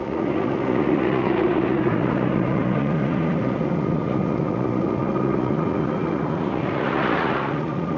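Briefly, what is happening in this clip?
Electric tram running.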